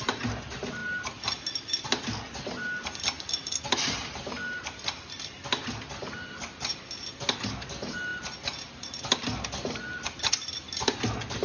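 Powder packing machine running: clattering and clicking from its mechanism and pneumatic sealing jaws, with a short high tone once per bag cycle, about every two seconds, matching a speed of 33 packs a minute.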